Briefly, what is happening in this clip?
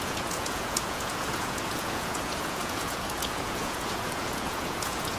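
Steady rain: an even hiss with scattered sharp ticks.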